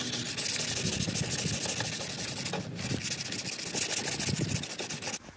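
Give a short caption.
A 150-grit sanding sponge rubbed briskly by hand over a painted steel file-cabinet drawer, scuffing the paint before priming: a steady, scratchy hiss.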